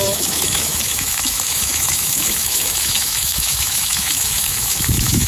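Small whole fish shallow-frying in oil in a camping pot, a steady crackling sizzle. A brief low rumble a little after four and a half seconds in is the loudest moment.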